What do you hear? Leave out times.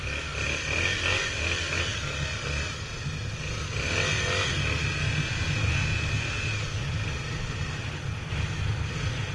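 Honda XR250 Tornado's single-cylinder four-stroke engine running as the motorcycle is ridden over a sandy track.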